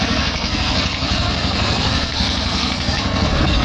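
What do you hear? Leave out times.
Single-cylinder stationary diesel engine running steadily, belt-driving a homemade circular sawbench with its blade spinning.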